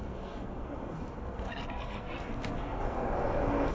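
Steady vehicle engine rumble and highway traffic noise, growing louder near the end.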